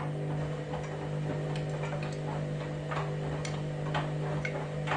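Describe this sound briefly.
Candy Grand'O Vita front-loading washing machine turning its drum in a wash tumble.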